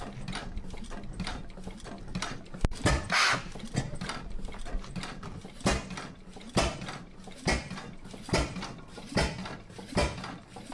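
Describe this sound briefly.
1910 International Harvester Famous 8 hp single-cylinder stationary engine running on its own after starting.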